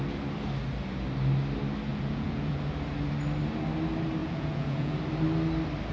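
A low, steady motor hum whose pitch drifts slowly up and down, over a low rumble.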